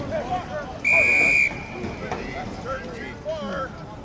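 A rugby referee's whistle, one short, shrill blast about a second in that stops play at a scrum, over the shouts of players.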